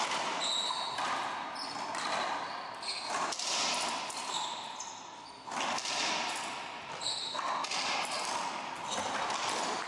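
Racquetball rally: the ball cracks off racquets and the court walls again and again, each hit echoing around the enclosed court, with short high squeaks of court shoes on the hardwood floor. The hits stop near the end as the rally finishes.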